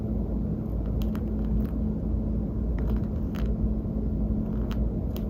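Cockatiel grinding its beak: faint, dry clicks and scrapes scattered irregularly, the sound of a relaxed, sleepy bird settling down.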